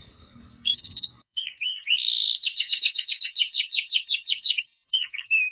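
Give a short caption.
Domestic canary singing.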